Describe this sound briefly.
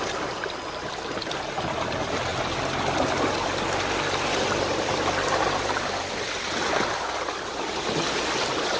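Volkswagen Tiguan driving slowly along a wet, muddy forest track: a steady watery rush of tyres through mud and puddles, with a low engine hum that comes and goes.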